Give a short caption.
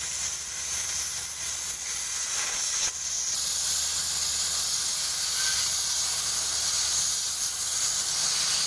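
Oxy-fuel cutting torch hissing steadily as its jet cuts through 20 mm steel plate.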